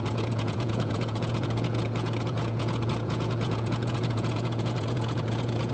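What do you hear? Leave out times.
Old bulldozer engine running at a steady idle close to its exhaust stack, soon after being started from cold in the frost.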